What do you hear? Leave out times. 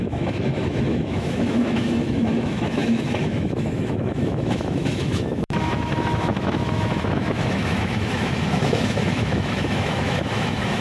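Mewar Express passenger train running along the track: a steady rumble and rattle of the coaches with wheels clattering over the rails.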